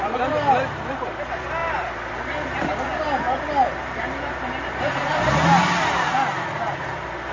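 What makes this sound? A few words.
jeep engine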